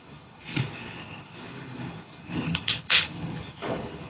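Light tabletop handling noises: a few soft knocks and one sharp click a little after three seconds in, as a plastic shampoo bottle is picked up beside a ceramic bowl with a metal spoon resting in it.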